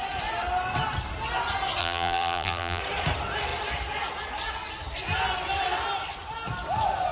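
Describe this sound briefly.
Basketball game in a gym: the ball bouncing on the hardwood court amid short knocks and impacts, with players and the bench calling out throughout.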